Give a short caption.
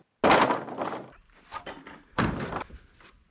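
Scrap boards and sheets of rusty corrugated metal from torn-out barn stalls being thrown down onto a trailer.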